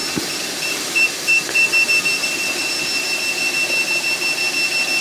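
Klein Tools ET120 combustible gas detector alarm beeping: short high-pitched beeps that come faster and run together into a steady tone about halfway through. The alarm signals combustible gas leaking from the gas oven's burners as it preheats.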